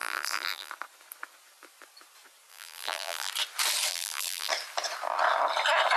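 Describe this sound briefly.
Plastic cling film crinkling and rustling as it is handled and wrapped around a square metal mousse ring, in two spells.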